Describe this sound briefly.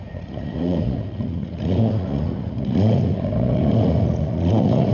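Car engines revving and accelerating, the pitch rising and falling again and again.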